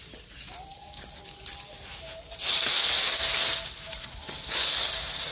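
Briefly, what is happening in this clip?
Dry coconut palm frond rustling and scraping as it is lifted and swept over grass.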